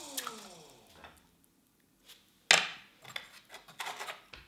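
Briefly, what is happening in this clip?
Electric pottery wheel motor whining.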